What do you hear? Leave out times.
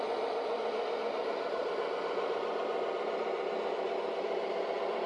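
Tamiya Mercedes-Benz Arocs 6x6 RC truck driving, with a steady engine-like rattle.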